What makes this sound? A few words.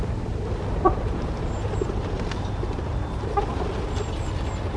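bird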